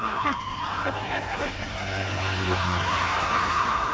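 Police siren wailing: its pitch slides slowly down, sweeps back up about two and a half seconds in, and holds high. A low rumble and hiss swell under it in the second half.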